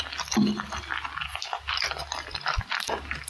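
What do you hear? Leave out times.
Close-miked eating sounds: a rice ball studded with seaweed flakes and marinated raw salmon and shrimp being chewed, with dense, rapid, irregular wet clicks and smacks of the mouth.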